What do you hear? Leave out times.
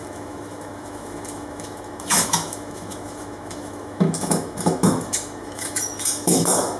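Rustling of felt-like breather cloth being folded around a moulded part.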